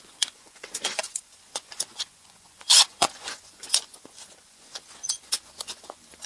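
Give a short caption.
Small plastic clicks, snaps and rustles as a wiring harness is pried out of a Roomba 670's segmented black plastic wire channel with a metal pick.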